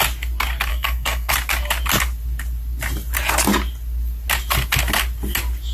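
Fingers typing on a Corsair backlit computer keyboard: an irregular run of key clicks over a steady low hum.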